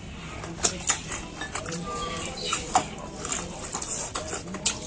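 Close eating sounds: irregular wet clicks and smacks of chewing and lips while eating curry with rice, with sharper clicks about a second in, around three seconds in and one just before the end.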